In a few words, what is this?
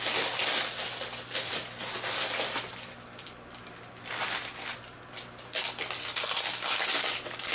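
plastic bag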